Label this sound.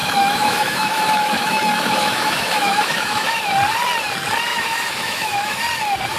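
car polisher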